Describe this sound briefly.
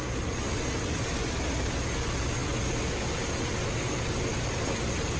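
Jump aircraft in flight, heard from inside the cabin.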